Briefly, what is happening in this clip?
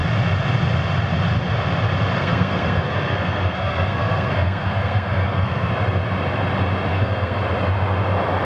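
Propeller engines of a military transport plane landing on grass.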